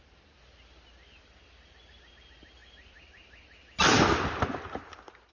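A single 10-gauge shotgun shot firing a 3½-inch Federal Power-Shok slug, about four seconds in: one sharp, very loud report that dies away over about a second and a half, then cuts off suddenly.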